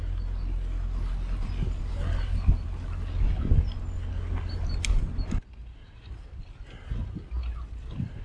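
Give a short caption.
Wind buffeting a bike-mounted camera's microphone over the rumble of bicycle tyres rolling on a towpath. There are several strong gusts early on.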